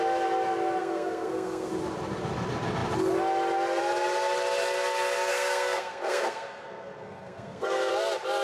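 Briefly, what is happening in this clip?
Shay geared steam locomotive's whistle blowing a long chord of several tones.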